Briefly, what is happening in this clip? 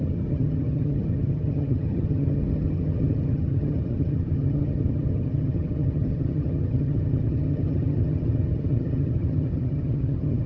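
RM-2 air-conditioned coach running on the road: a steady low engine hum with road noise.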